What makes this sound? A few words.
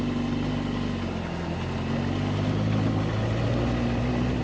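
motorcycle engine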